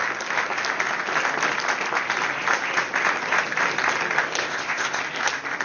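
A group of people applauding, many hands clapping at once in a steady patter.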